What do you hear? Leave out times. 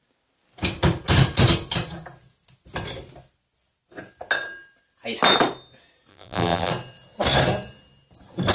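Metal clanks and knocks from a steel bar and tools being handled at a bench vise. The strikes come singly.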